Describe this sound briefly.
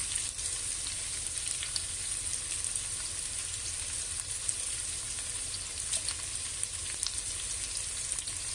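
Strips of cured meat, onion, carrot and bell pepper sizzling steadily in oil in a nonstick wok, with a constant high hiss and light crackling.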